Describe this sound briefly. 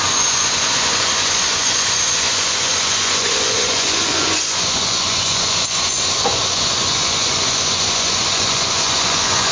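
JIH-I 18DE automatic aluminium cutting saw running through repeated feed-and-cut cycles: a steady loud hiss from the running machine.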